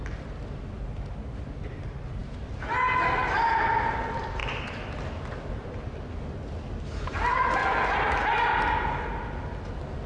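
Sumo referee (gyoji) calling out to two wrestlers locked in a belt grip, urging them on: two long, high, drawn-out calls a few seconds apart, over the low hum of the arena.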